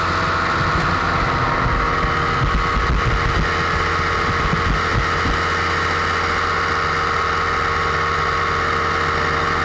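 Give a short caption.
Blackhawk paramotor's engine and propeller running steadily at cruise in flight, loud and even.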